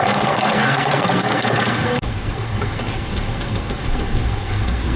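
Screwdriver driving small slotted screws into a pressed-steel toy aeroplane wing: quick, faint metal-on-metal clicks and scrapes. They stop abruptly about two seconds in, leaving only a few faint scattered ticks.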